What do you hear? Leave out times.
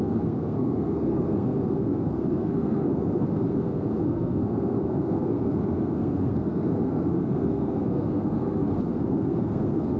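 Steady cabin noise inside an Airbus A320neo during descent: an even, low rumble of airflow and its Pratt & Whitney PW1100G geared turbofan engines, heard from a window seat over the wing.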